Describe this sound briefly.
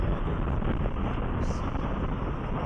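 Steady wind and road noise from a moving motorcycle in traffic, loud and heaviest at the low end, as picked up by a camera mounted on the bike.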